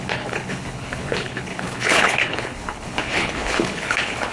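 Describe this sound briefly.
Rustling and crinkling of the reflector's fabric while a flexible tensioning rod is handled and worked into its pocket, with scattered light knocks and clicks.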